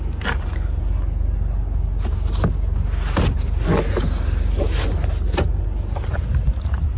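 Rear seat back of a car being unlatched and folded down: a handful of sharp clicks and knocks from the latch and seat, the loudest about halfway through, over a steady low rumble.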